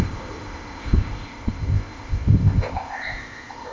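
Gusty wind buffeting the microphone in irregular low rumbles, with a few faint bird calls near the end.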